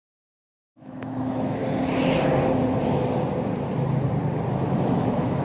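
Road traffic: cars and motorcycles passing on a highway, a steady noise that cuts in suddenly about half a second in after dead silence.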